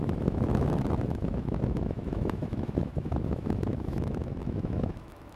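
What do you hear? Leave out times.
Wind buffeting the microphone.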